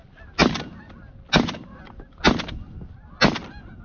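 Shotgun blasts from hunters firing at a passing flock of geese: five loud shots about a second apart, with a couple of fainter shots and geese honking between them.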